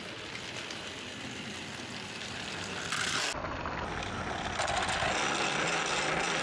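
HO-scale toy steam locomotive running on its track: a steady mechanical whirr and rattle with many fine clicks. The rattle grows louder and denser from about four and a half seconds in.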